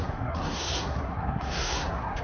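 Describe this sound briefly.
A broom sweeping dry leaves and twigs across paving stones.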